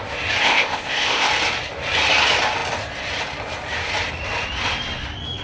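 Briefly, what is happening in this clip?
Huina RC dump truck's small electric drive motor and gearbox whirring in repeated surges as the truck drives and turns.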